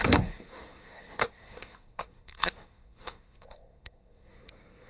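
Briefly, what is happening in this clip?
Handling sounds of a mobile phone in the hands.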